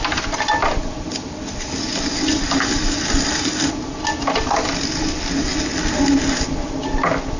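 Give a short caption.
Loop trimming tool scraping leather-hard clay from the base of a cup turning on a pottery wheel.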